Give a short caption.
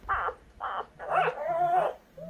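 Newborn puppies, about a day and a half old, squeaking and whimpering in a string of short, high cries.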